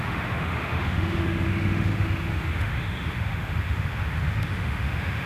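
Steady, gusty low wind noise on the microphone, with the faint hum of a distant radio-controlled model airplane's motor holding one pitch for a couple of seconds, starting about half a second in.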